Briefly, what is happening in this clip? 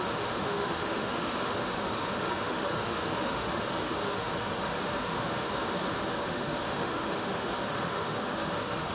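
Bernzomatic handheld gas torch burning with a steady hiss as it heats an old soldered copper joint to melt the solder.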